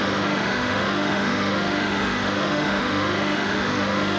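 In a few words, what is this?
hammer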